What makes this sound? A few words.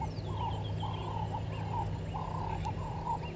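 hornbill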